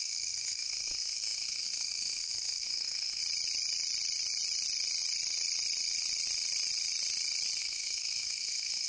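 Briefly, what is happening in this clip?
Long-horned grasshopper (katydid) stridulating: a steady, high-pitched buzzing trill that does not break.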